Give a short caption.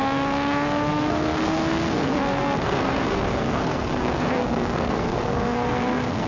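Honda CBR1000RR inline-four engine accelerating hard in gear, its note rising steadily.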